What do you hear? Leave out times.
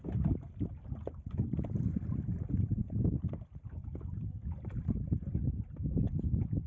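A freshly hooked bhola croaker fish giving loud, frog-like croaks in quick, low pulses as it is hauled up on the longline, with wind buffeting the microphone.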